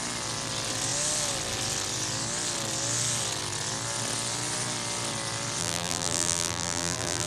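String trimmer running at high speed while edging grass, its engine pitch wavering up and down as the line cuts under load, with a hiss of cut grass swelling every second or two.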